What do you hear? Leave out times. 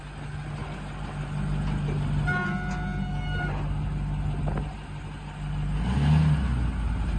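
Diesel engine of a lifted Ford Super Duty pickup, the uploader's 6.4 Powerstroke, running as the truck is driven down a flatbed trailer's ramps.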